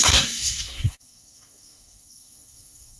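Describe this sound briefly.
Three rifle shots, each a sharp crack with a short trailing tail.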